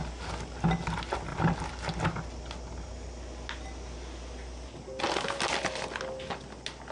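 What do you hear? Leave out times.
Small clinks, taps and wet handling against a glass mixing bowl as okra pods are laid into a little men-tsuyu and turned by hand.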